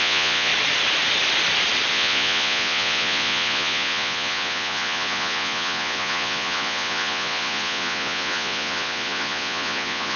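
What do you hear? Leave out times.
Märklin H0 model trains running on the layout's track: a steady hiss-like rolling noise of small wheels and motors on the rails.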